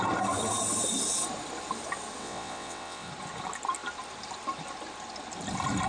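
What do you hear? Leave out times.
Scuba regulator breathing underwater: two surges of exhaled bubbles rumbling past, with short hissing inhalations through the regulator between them.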